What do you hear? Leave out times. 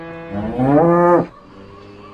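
Cows mooing: a series of about seven moos of varying length, some short and some long and drawn out, with brief pauses between them.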